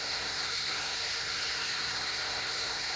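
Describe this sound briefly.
Polaroid PL300 quadcopter's motors and propellers whining steadily as it hovers, the pitch wavering slightly with small stick corrections.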